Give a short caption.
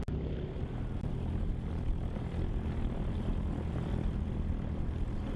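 Single-engine propeller airplanes at full power: a prop plane on its takeoff run.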